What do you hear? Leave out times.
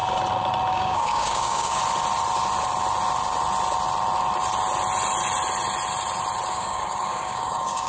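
Wood lathe running steadily with a high motor whine while a bamboo cup is polished on it by hand.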